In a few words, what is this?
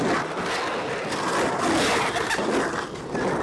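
skateboard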